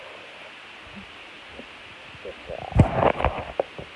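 A horse's muzzle nuzzling and bumping a phone's microphone: faint at first, then about three seconds in a burst of loud thumps and rubbing against the mic with one sharp click.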